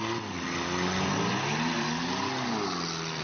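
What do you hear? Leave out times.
Several four-cylinder demolition derby cars' engines revving up and down hard as they ram and shove one another, with a few sharp knocks of impacts.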